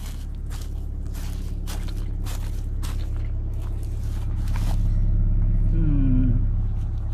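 1993 Nissan Altima's engine idling with a steady low hum, getting quiet, swelling a little louder about four and a half seconds in. Footsteps crunch on dry leaves in the first half.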